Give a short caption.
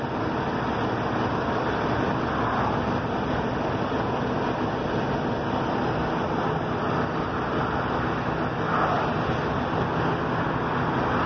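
Steady vehicle noise from a large truck, with a low engine hum running under a continuous wash of road and traffic noise.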